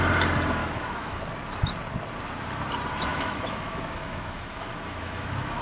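Car engine running at low speed, a steady hum as the vehicle creeps along a dirt road, with a single dull knock about two seconds in and a few faint high chirps.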